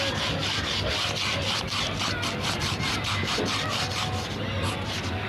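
Pencil scratching on paper in quick back-and-forth strokes, about five a second, which stop about four seconds in.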